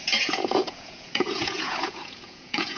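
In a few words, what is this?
stirring pot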